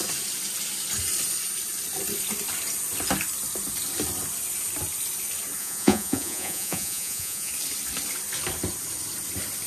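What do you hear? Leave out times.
Kitchen tap running steadily into a sink, with scattered sharp clinks and knocks.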